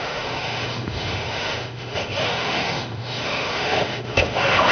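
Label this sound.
hand plane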